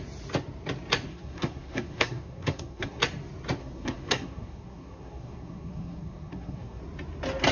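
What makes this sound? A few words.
printer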